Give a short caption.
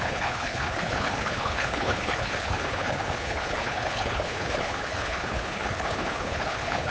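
Water of a large whirlpool rushing and swirling down its vortex, a steady, even wash of noise.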